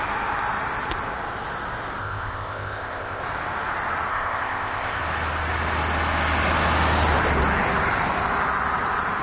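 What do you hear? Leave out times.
Car driving along a road.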